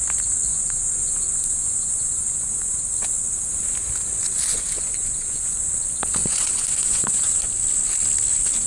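Steady, high-pitched chorus of insects singing at dusk, broken by scattered short rustles and clicks, several of them coming close together past the middle.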